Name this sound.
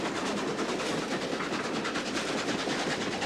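steam locomotive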